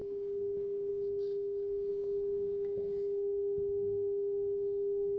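Steady 400 Hz test tone from a loudspeaker driven by a low-frequency signal generator, with a faint overtone an octave above. It is the reference sound for measuring how much a sheet of polystyrene attenuates it. A few faint handling ticks come from the sheet being positioned.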